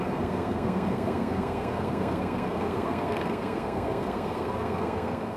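Steady road and engine noise inside a car driving on a snow-covered road, fading out near the end.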